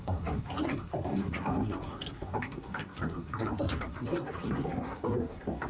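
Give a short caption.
Small waves lapping and slapping against a small fishing boat's hull, with irregular knocks and thumps throughout.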